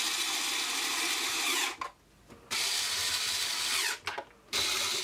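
Cordless electric screwdriver driving case screws into an oscilloscope's plastic housing in three short runs. Its pitch drops as each screw seats, and it is stopped right away to avoid stripping the thread, since the screwdriver has no torque setting.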